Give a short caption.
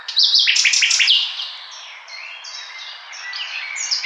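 Songbird singing.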